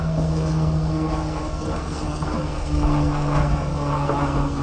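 Raw chicken wings sizzling on the hot grates of a gas grill as they are laid down one by one, a crackling hiss that grows busier a couple of seconds in. Under it runs a steady low hum that steps down slightly in pitch twice.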